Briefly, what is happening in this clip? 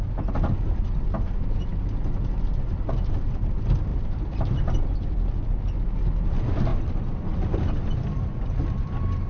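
Box truck driving, heard from inside the cab: a steady low engine and road rumble, with scattered clicks and rattles.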